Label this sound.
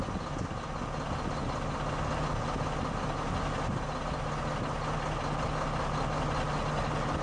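diesel truck engine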